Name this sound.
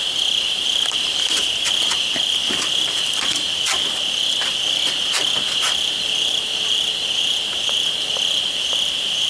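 insects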